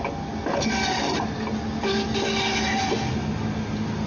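Stainless-steel centrifugal juicer running while fruit is pushed down its feed tube with a plunger and ground up for fresh juice. There are two louder grinding spells, one about a second in and another about two seconds in.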